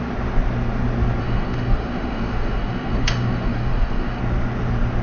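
Steady low mechanical hum, like a running fan or shop blower, with one sharp click a little past three seconds in.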